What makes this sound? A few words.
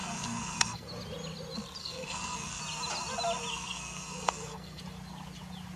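bird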